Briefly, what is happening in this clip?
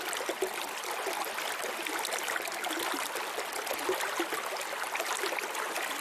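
Shallow stream running over rocks: a steady rushing and babbling of water.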